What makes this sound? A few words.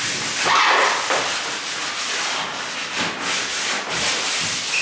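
dog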